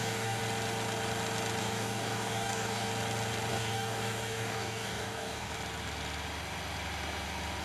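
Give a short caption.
Challenger II ultralight's engine and propeller droning steadily in cruise flight.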